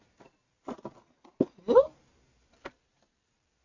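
Scattered light taps and clicks of stencils and paper being handled and set down on a craft table. About two seconds in there is a brief, rising, voice-like sound.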